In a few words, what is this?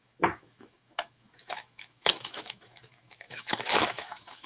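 plastic wrap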